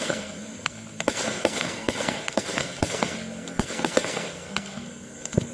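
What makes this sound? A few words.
fireworks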